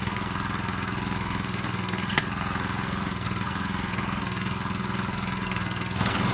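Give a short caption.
Small engine of a towable backhoe running steadily, driving the hydraulics as the bucket digs, with a couple of faint sharp clicks.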